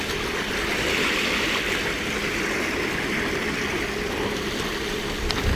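Water rushing and hissing along the hulls of a small sailing catamaran moving fast, swelling about one and a half seconds in. Wind buffets the microphone near the end.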